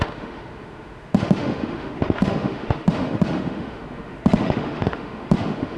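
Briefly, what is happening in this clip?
Aerial fireworks shells bursting with loud bangs.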